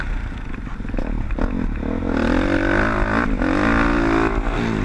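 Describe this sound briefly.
Motocross bike engine revving up and falling back over and over.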